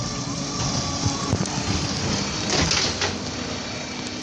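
Mack LR garbage truck with a McNeilus Zero Radius rear-loader body, its engine running steadily. A sharp knock comes about one and a half seconds in, and a short hiss about three seconds in.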